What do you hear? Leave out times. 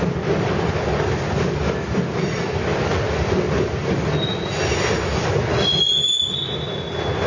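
Freight cars, covered hoppers and tank cars, rolling past at close range: a steady rumble of steel wheels on rail with repeated clacks.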